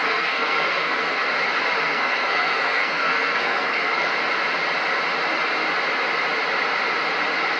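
Steady hiss of receiver static from a Galaxy radio's speaker, with no station transmitting on the channel after the last one unkeys.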